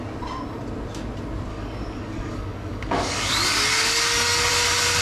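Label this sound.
power tool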